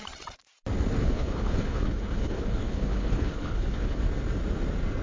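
A short glitchy transition effect, then from about a second in the steady rush of wind buffeting the microphone, mixed with the Yamaha R15M's single-cylinder engine, as the motorcycle is ridden at about 60 km/h.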